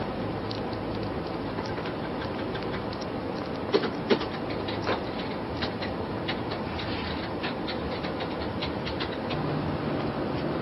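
A small kitten's claws pattering and scratching lightly on a surface as it moves about, in faint irregular ticks, with two louder clicks about four seconds in.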